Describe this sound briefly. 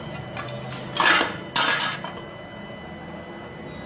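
Pliers clinking and scraping against copper refrigerant tubing at a refrigerator's compressor, with a handful of sharp metallic clanks spread through, over a low steady hum.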